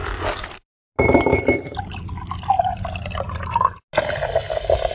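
A wooden muddler pressing fruit pulp in a glass beaker, then liquid pouring into the glass with a pitch that rises as it fills, and ice clinking against the glass. The sounds come in short snippets broken by abrupt gaps.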